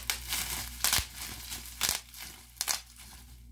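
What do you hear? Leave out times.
Plastic bubble wrap crinkling as it is squeezed and twisted by hand, with many irregular sharp pops of bubbles bursting.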